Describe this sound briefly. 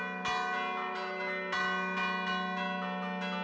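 Three church bells tuned F#3, A3 and B3, the largest cast in 1851 by Vallino of Bra and the other two in 1820 by Gio Bertoldo, struck by hand with their clappers in a fast, rhythmic battagliata peal. The strikes follow each other so closely that the bells ring together without a break over a steady low hum from the largest bell.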